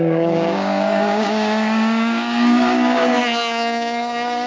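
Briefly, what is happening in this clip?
Citroën Saxo rally car's four-cylinder engine driven hard as it approaches, corners and pulls away.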